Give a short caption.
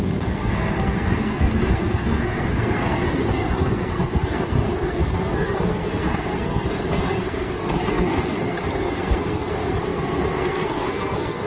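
Glutton battery-electric street litter vacuum running, its suction fan giving a steady rushing noise as the nozzle is swept along the pavement.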